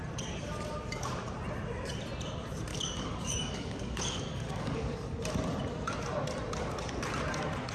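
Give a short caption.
Badminton rally.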